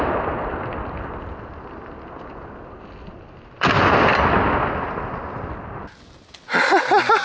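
Two shotgun blasts at close range: the first just before the start, its echo rolling away over about four seconds, the second about three and a half seconds in, fired at a tom running off. Near the end come a few short rising-and-falling calls.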